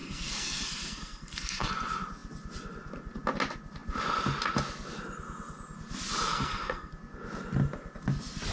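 Hard plastic parts of a toy figure clicking and knocking as it is handled, a handful of sharp clicks with the loudest about one and a half seconds in. Between them, several breaths through the nose close to the microphone, each about a second long.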